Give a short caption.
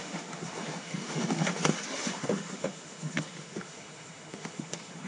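Pool water splashing and sloshing as a swimmer hauls himself out of the water onto a Jackson Coosa FD sit-on-top fishing kayak, with scattered knocks and bumps of his body against the plastic hull and deck.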